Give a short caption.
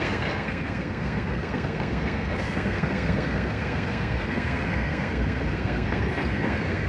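Cars of a mixed manifest freight train rolling past close by: a loud, steady rumble of steel wheels running on the rails.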